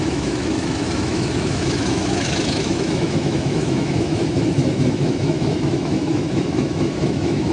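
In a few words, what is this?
train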